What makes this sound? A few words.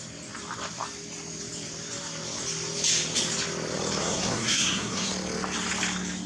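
vehicle engine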